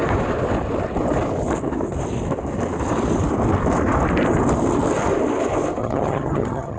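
Wind buffeting an action camera's microphone during a fast ski descent, mixed with the rush and scrape of skis or a snowboard on packed snow. It is loud and rough for most of the stretch, then dies away near the end as the camera-holder slows.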